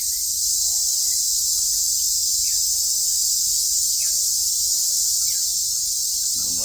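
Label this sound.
cast net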